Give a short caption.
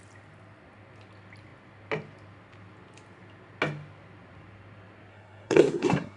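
Water pouring and splashing into a kadai of simmering bean curry.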